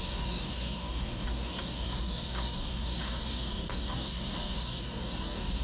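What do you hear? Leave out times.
Steady outdoor background of low rumble and high hiss with a faint steady tone, under a few faint light clicks and taps as black plastic drawer pieces are handled.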